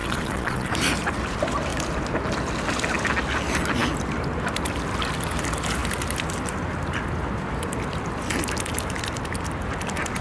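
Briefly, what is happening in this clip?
Mute swans dabbling for oat flakes with their heads underwater: a steady wet sloshing and slurping of disturbed water, with many small splashes and clicks.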